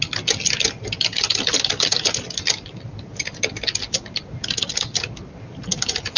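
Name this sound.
computer keyboard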